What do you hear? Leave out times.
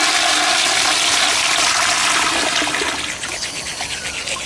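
Toilet flushing.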